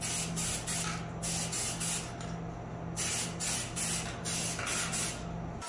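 Aerosol spray paint can sprayed in quick short hisses, three to five at a time in four groups, over a steady low hum. Near the end the spraying and the hum stop abruptly.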